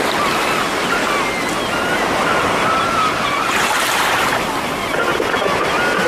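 Ocean surf washing steadily onto the shore, with a wave breaking about three and a half seconds in and seagulls calling in the distance. A run of short knocks starts a little after four and a half seconds in.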